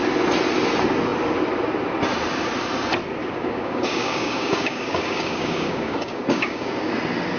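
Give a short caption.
Lung Meng converting machine running multilayer material over its rollers: a steady mechanical running noise with hissing.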